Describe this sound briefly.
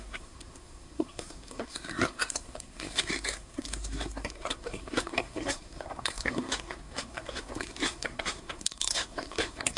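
Close-miked chewing of spicy boneless chicken feet and cherry tomato: many sharp, crunchy bites of cartilage with wet chewing between them.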